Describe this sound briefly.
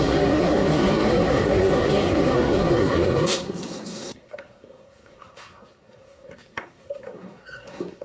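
Corded electric drill boring into the wooden roof ridge of a birdhouse. It runs in several short loud bursts.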